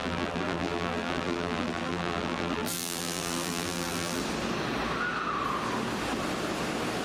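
Osaka Metro 66 series subway train standing at the platform, its equipment giving a steady hum and rush of noise. About a third of the way in, a brighter hiss sets in, and a short falling tone follows a little after the middle.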